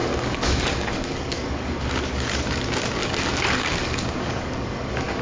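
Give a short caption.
Bakery work noise: scattered light taps, clicks and knocks of things being handled, over a steady low machine hum.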